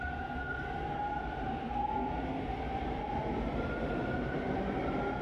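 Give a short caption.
TTC Line 2 subway train of T1 cars running through the station.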